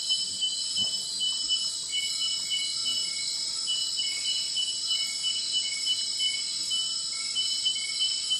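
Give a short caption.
Night rainforest chorus of frogs calling over a steady, high-pitched insect drone.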